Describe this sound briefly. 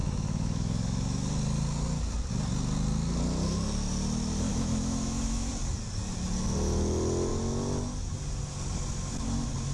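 Aprilia Tuono 660's parallel-twin engine pulling away and accelerating through the gears, the revs rising and dropping back with each upshift.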